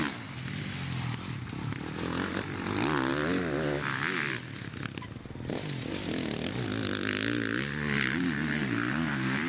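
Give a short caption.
Motocross bike engine being ridden hard round a dirt track, its pitch climbing and falling again and again as the throttle opens and shuts through the turns and gear changes.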